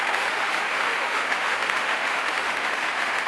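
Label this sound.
applause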